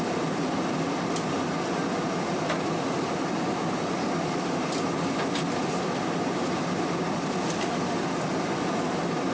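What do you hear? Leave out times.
Steady cabin roar of an Airbus A320-216 at cruise, heard inside the cabin: airflow over the fuselage mixed with the hum of its CFM56 engines, even and unbroken.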